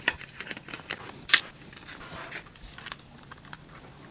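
Light scattered clicks and taps of a 3D-printed plastic casing and small screws being handled and fitted together, with one sharper click about one and a half seconds in.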